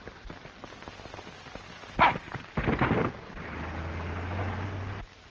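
Old film soundtrack with a constant hiss and scattered knocks, then a sharp loud crack about two seconds in. After a short burst of noise, a car engine runs steadily for about a second and a half and then cuts off.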